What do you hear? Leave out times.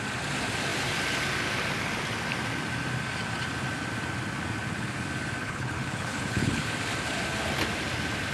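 Motorbikes and cars driving through knee-deep floodwater.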